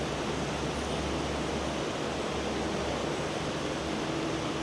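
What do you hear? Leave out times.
Biesse Stream edge-banding machine running.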